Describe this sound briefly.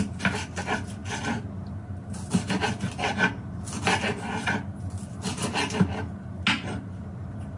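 Kitchen knife slicing a green bell pepper on a wooden cutting board: repeated scraping strokes of the blade through the pepper and across the board.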